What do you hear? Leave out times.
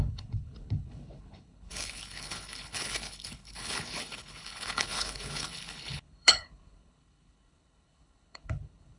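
Cling film crinkling as a ball of dough is wrapped.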